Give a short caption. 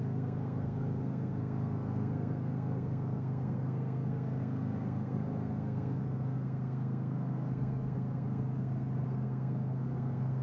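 Motorboat engine running steadily at cruising speed, with a low, even drone and water and wind noise beneath it.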